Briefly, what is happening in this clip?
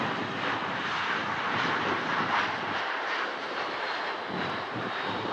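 Airplane engines running loud and steady as an aircraft moves close by, a dense rush with a faint high whine.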